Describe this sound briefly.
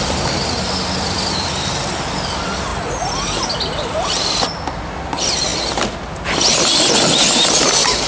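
RC 6x6 Mercedes truck's motor and drivetrain whining in spurts as it is driven, the whine rising and falling in pitch with the throttle.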